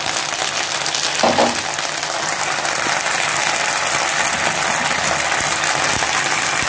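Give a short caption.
Whole ber (Indian jujube) fruits sizzling steadily in hot mustard oil in a non-stick kadhai.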